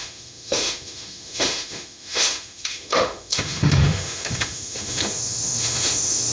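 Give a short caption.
Scattered clicks and knocks.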